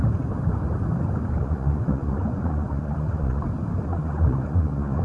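Steady low rushing and rumbling underwater ambience, an even wash of water noise with no distinct events.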